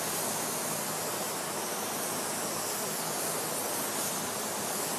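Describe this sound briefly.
Compressed-air gravity-feed spray gun hissing steadily while spraying primer.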